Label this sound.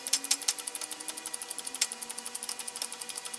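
hand tool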